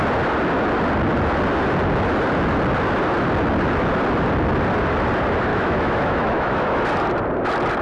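Loud, overloaded rush of airflow and motor noise on the onboard keychain camera's microphone of a foam RC plane, breaking up about seven seconds in and dropping away near the end as the plane comes to rest with its propeller stopped.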